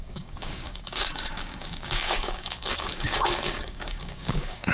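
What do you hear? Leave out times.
Foil wrapper of a baseball card pack being torn open and crinkled in gloved hands.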